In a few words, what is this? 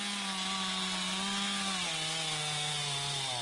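chainsaw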